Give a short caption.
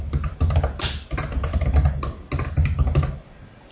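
Typing on a computer keyboard.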